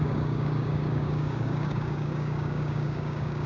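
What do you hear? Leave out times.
Motorcycle engine running at a steady road speed while riding.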